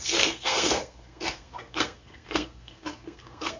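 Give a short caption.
Close-up chewing and crunching of a raw bell pepper cup stuffed with mashed vegetables.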